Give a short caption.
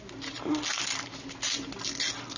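A taffy wrapper being crinkled and torn open by hand: scattered, irregular bursts of rustling and crackling, over a faint steady hum.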